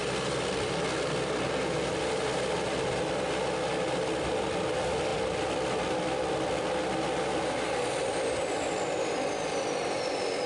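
A floatplane's engine drones steadily. About eight seconds in, a high whine joins it and falls slowly in pitch.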